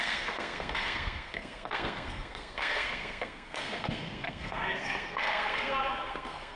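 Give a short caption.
Floor hockey play in a gym: sharp clacks and knocks of plastic stick blades striking the ball and each other, with players' shouts and calls across the court.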